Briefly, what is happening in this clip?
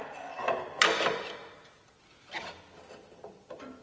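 Steel combination square and rule being set down and slid on a cast-iron bandsaw table: a few metal scrapes and light clinks.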